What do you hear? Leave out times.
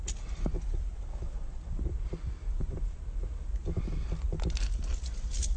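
Metal climbing gear, carabiners and nuts racked on a harness, clinking and jangling over and over as the climber moves, over a steady low wind rumble on the microphone.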